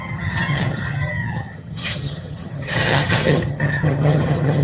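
A faint, drawn-out call in the background for the first couple of seconds, its pitch bending and falling. From about two seconds in, dry papery garlic skins rustle and crinkle as they are picked over by hand.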